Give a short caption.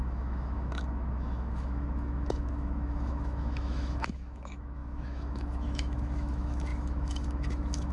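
Hatchet splitting kindling on a wooden chopping block: sharp chops and cracks of wood splitting apart, irregularly spaced and sometimes in quick clusters, over a steady low hum.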